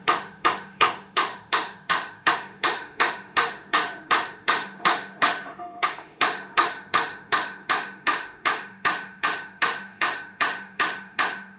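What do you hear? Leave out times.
A hammer lightly tapping a 1.5 mm oil gallery restrictor into its bore in the deck of an RB26 cast-iron block.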